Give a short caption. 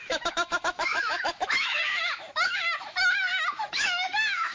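Children squealing and shrieking in fright and excitement: a run of high-pitched squeals that rise and fall.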